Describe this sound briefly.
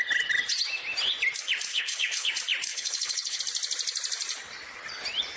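Songbird singing: phrase after phrase of rapid trills and high chirps, with short pauses between phrases.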